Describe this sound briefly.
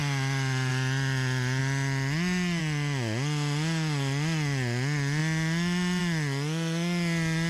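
Two-stroke chainsaw revving up and cutting into white pine, its engine pitch sagging and wavering under load.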